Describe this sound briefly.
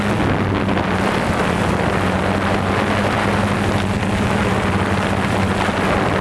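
DJI Phantom 2 quadcopter's electric motors and propellers buzzing steadily, heard up close from the GoPro mounted on the drone, with wind rushing over the microphone.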